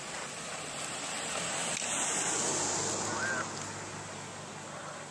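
A vehicle driving past, its tyre and engine noise swelling and then fading away, with one sharp click partway through.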